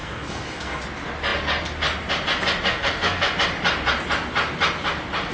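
Steam locomotive chuffing: a steady hiss that, about a second in, turns into rhythmic puffs of about four to five a second. There is a single sharp click just after the start.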